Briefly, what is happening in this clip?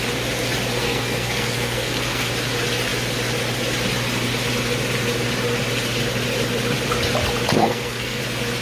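Indoor pond's water circulation running: a steady rush of moving water over a constant low pump hum.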